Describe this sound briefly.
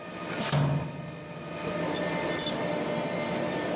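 Pneumatic duct corner-fixing machine at work.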